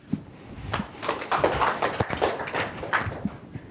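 Scattered clapping from a small lecture audience welcoming a speaker. It starts about a second in and fades out before the end.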